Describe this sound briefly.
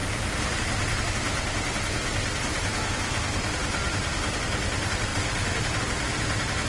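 Auto-rickshaw engines idling steadily in a standing line of vehicles.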